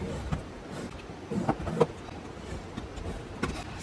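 A pen drawing short lines along a steel ruler on card over a cutting mat, with a few soft taps and knocks as the ruler and pen are handled and set down, the clearest about two seconds in.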